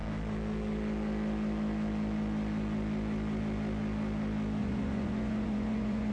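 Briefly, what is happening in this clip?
Steady machinery hum with several steady tones from the automated pallet-stacking rack.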